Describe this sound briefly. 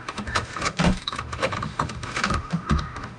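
Bare copper ground wires being handled and twisted together with linesman's pliers at a plastic electrical box: irregular small clicks, taps and scrapes.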